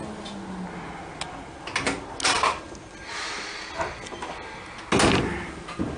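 Sliding doors of an Enshu Railway 1000-series commuter train working during a station stop: scattered clunks and clicks, a short hiss of air about three and a half seconds in, and one loud slam about five seconds in.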